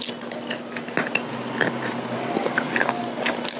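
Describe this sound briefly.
A person biting and chewing pieces of a dry, chalky white clay chunk close to the microphone: sharp, irregular crunches and crackles, with a faint steady hum underneath.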